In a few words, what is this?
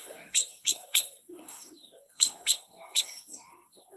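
songbird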